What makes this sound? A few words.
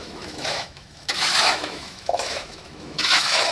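shovel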